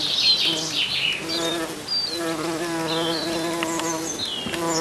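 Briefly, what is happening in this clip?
Bumblebee buzzing in flight.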